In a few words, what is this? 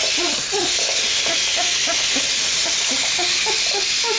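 running water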